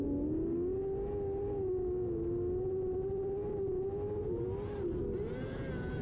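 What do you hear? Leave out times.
Onboard sound of a dirt-track race car's engine at high revs, its pitch wavering up and down as the throttle comes and goes through the turns, with one deep dip and climb back.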